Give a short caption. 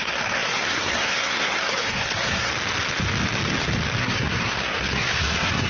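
Heavy rain drumming steadily on an umbrella canopy and the wet ground, an even hiss.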